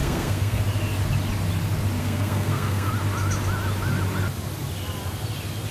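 Evening outdoor ambience: birds calling, with a quick run of short repeated chirps in the middle and a few higher chirps after it. Under them runs a steady low hum that fades about two-thirds of the way through.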